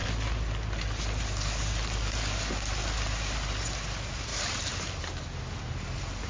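Grass and leafy brush rustling and footsteps as a person walks through undergrowth, with a few sharp crackles of stems or twigs and a louder swish of foliage about four and a half seconds in.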